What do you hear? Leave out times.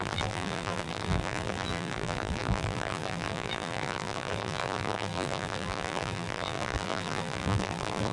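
Steady rain falling, with many sharp separate drop hits at irregular intervals.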